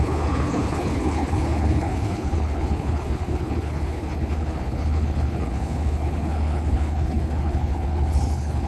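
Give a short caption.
Diesel railcar train rolling in alongside the platform, its underfloor diesel engines giving a steady low drone as the cars slide past and slow for the stop.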